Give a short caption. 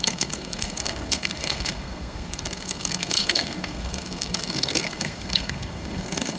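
Snap-off utility knife blade cutting into bars of dry soap: faint, irregular crisp cracks and crackles as flakes and curls break away under the blade.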